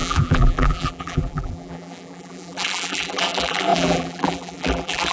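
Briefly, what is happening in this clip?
FoodSaver vacuum sealer running with a steady whine while it pumps the air out of a plastic bag around a foam tray of herring.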